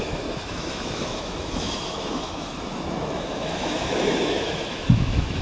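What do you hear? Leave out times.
Sea surf washing over shoreline rocks, with wind buffeting the microphone in gusts.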